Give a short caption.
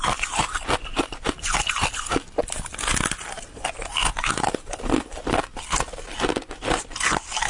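Foam ice being bitten and chewed: a dense, continuous run of crisp crunches.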